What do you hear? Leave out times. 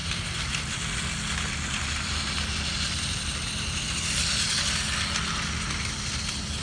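Outdoor fountain water splashing, swelling and fading several times, over a steady low hum.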